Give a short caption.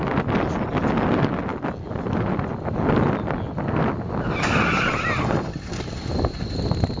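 Wind and road noise on the microphone of a camera mounted on a moving vehicle, with its engine running.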